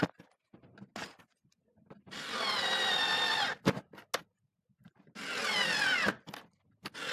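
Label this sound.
cordless screwdriver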